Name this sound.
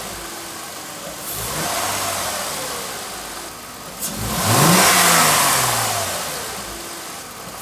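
car engine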